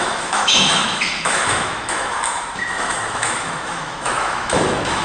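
Celluloid-type table tennis ball being struck by rubber-faced bats and bouncing on the table in a rally: irregular sharp clicks, about one or two a second.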